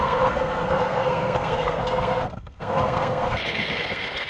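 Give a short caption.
Hand-cranked ice auger drilling a fishing hole, its blades grinding and shaving through the ice in a steady scrape.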